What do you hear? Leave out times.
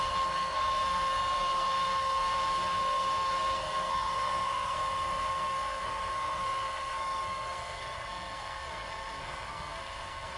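Electric heat gun running steadily.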